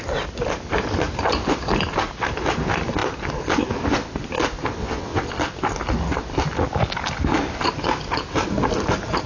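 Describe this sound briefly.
Close-miked chewing of a mouthful of bibimbap and green onion kimchi, with many quick wet mouth clicks.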